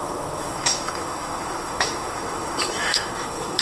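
E-cigarette being drawn on and the vapour breathed out: a faint, steady hiss with a few soft clicks and two sharper clicks near the end.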